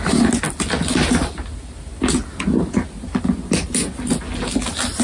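Soft handling noises of a leather handbag and its shoulder strap: light rustling with a few sharp clicks, as from the strap's metal hooks.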